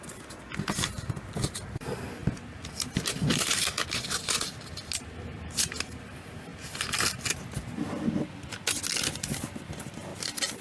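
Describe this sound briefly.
A sheet of origami paper rustling and crinkling as hands fold and crease it, in irregular short bursts.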